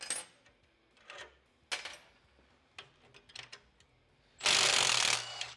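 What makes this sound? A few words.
impact wrench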